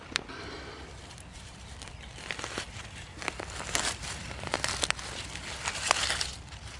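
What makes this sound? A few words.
leaf litter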